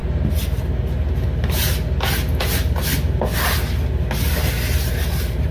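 Hands kneading a ball of puff-pastry dough on a countertop, then a plastic bench scraper scraping dough off the counter: a series of dry rubbing and scraping strokes, thickest from about one to four seconds in, over a steady low hum.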